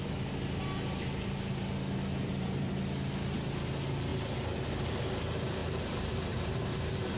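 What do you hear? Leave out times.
Iveco Stralis Hi-Way AS440S46 diesel engine idling steadily at about 500 rpm, heard from inside the cab.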